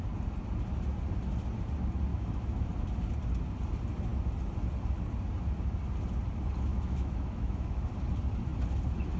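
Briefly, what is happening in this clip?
Steady low road and engine noise of a car driving at freeway speed.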